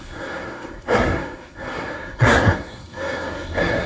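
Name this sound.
breathing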